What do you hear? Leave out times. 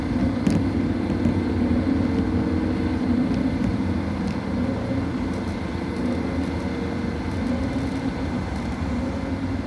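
Steady low drone of a car running.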